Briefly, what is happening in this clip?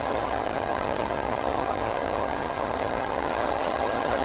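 Ichibata Electric Railway 2100 series electric train running at speed, heard from inside the car: a steady rumble of wheels on the track.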